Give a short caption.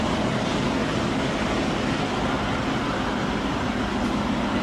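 Victorian Railways T class diesel locomotive with a van, running away down the line: a steady rumble of diesel engine and wheels on rail.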